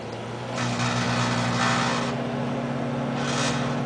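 Microwave oven running with carrot pieces inside: a steady electrical hum that comes up within the first second. Two stretches of hiss sit over it, one lasting over a second from about a second in, a shorter one near the end.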